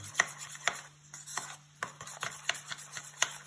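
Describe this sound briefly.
A utensil scraping and clicking against the side of a bowl in quick, irregular strokes as egg yolks and grated Parmesan are stirred together into a carbonara sauce, over a steady low hum.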